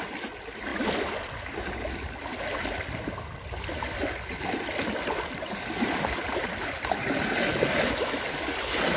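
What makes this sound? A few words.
lake waves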